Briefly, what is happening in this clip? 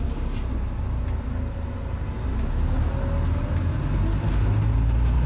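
Scania DC9 five-cylinder diesel of a Scania N230UD double-decker bus, heard from inside the saloon while under way: a deep engine and drivetrain rumble with road noise that builds as the bus pulls, eases off.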